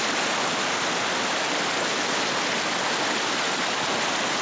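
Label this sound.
river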